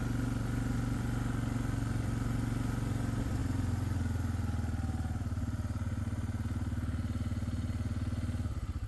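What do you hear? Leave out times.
Four-wheeler (ATV) engine running steadily while riding along.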